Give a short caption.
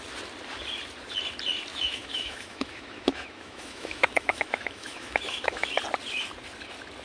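Puppies eating from plastic tubs.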